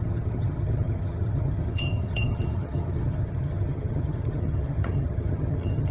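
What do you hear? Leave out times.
Paintbrush knocking against a small glass jar of rinse water.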